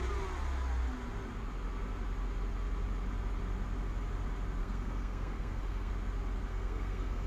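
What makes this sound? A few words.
car engine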